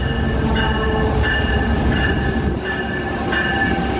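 Amtrak train hauled by an ACS-64 electric locomotive pulling into a station platform: a steady low rumble of the passing train with repeated high-pitched squeals coming and going as it slows.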